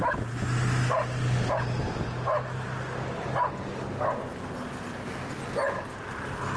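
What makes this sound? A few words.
dog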